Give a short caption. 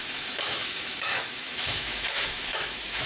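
Ground beef and onions sizzling on a griddle while a metal bench scraper and spatula chop through them.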